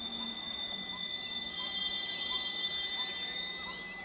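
12-coach electric multiple unit (EMU) local train creeping up to the platform: a steady high-pitched whine, with a hissing rush that swells in the middle and fades near the end.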